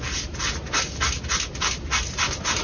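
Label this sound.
razor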